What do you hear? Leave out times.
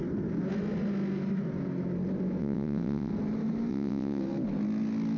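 Sport motorcycle engine heard from onboard at track speed, over a steady rush of wind noise.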